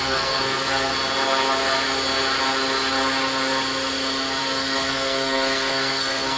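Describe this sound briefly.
Electric RC helicopter (Align T-Rex 500 Pro fitted with an Align four-blade rotor head) in a steady hover, its motor, gears and rotor blades giving a constant hum with a high whine on top. It is running smoothly on its first hover with the new four-blade head.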